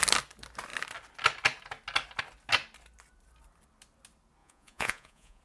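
Tarot cards being handled and shuffled by hand on a tabletop: a run of quick clicks and slaps for about three seconds, then a short burst of clicks again near the end.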